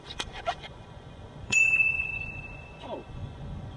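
A sharp click, then about a second later a single bright, bell-like metallic ding that rings on and fades away over about two seconds.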